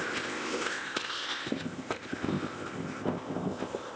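Skateboard wheels rolling over pavement with a steady rumble and wind buffeting the microphone, broken by a few sharp clacks of the board.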